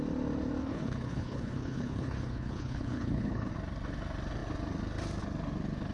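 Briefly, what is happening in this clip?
Dirt bike engine heard from on the bike while riding rough single track, its revs rising and falling with the throttle.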